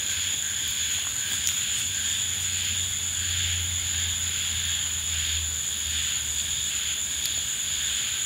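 Steady background room tone: an even hiss with a low hum and a thin, high, constant whine, and no distinct events.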